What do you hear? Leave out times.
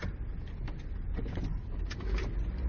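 Engine and road noise of a 2003 SsangYong Rexton SUV on the move, heard inside the cabin.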